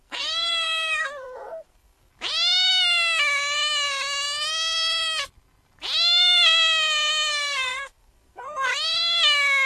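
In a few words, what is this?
cat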